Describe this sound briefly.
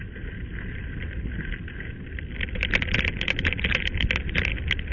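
Mountain bike riding over a rough gravel dirt track, heard from a camera riding along: a continuous rumble of tyres on gravel and wind, with rapid rattling clicks and knocks from the bike jolting over the bumps.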